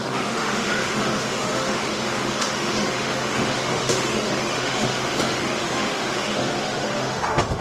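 High-power wind machine running steadily, a constant machine drone under the rush of blown air. About seven seconds in, gusty buffeting and sharp flapping of the tent fabric break in.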